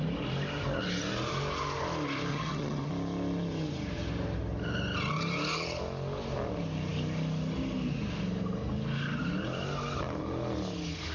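Car doing smoky donuts: the engine revs up and down over and over while the spinning rear tyres squeal, with the loudest squeals about four and a half seconds in and again near the end.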